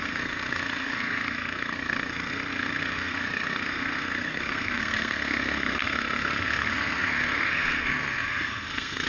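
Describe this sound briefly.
Engine of an off-road vehicle running steadily under way, heard through a helmet-mounted camera. A few sharp knocks cut through it.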